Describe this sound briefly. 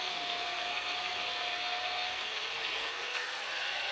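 Angle grinder fitted with a chainsaw adapter, its chain freshly tightened, running and sawing through a log, with a steady motor whine under the chain's cutting noise.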